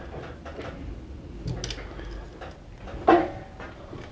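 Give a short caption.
Scattered light clicks and taps of plastic and metal parts being handled, as the spring-steel mounting piece of a Designjet plotter's encoder strip is pulled into place.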